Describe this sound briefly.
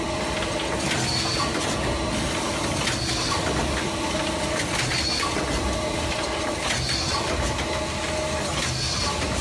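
LX3122 in-mould-cut thermoforming machine running, forming and steel-rule-knife trimming 0.2 mm PET trays.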